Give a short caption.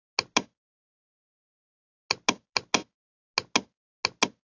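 Computer mouse button clicking, each click a quick press-and-release pair, repeated about a dozen times at an uneven pace with dead silence between, as the scrollbar arrow is clicked to scroll down a page.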